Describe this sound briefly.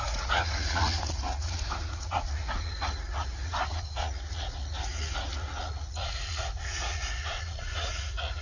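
Vizsla panting in quick, repeated breaths while gripping and pulling on a tug toy.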